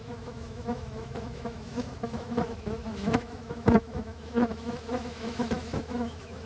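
Trigona biroi stingless bees buzzing in and around their opened hive box: a steady hum, with irregular sharp clicks scattered through it.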